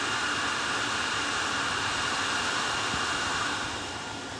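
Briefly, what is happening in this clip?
Boeing 737 MAX 8's CFM LEAP-1B turbofan during engine start.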